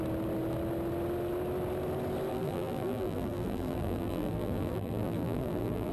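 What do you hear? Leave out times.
Onboard sound of a PASS Modified race car's V8 engine at racing speed on a short oval.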